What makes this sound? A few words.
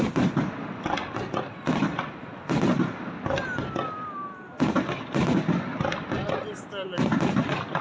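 fireworks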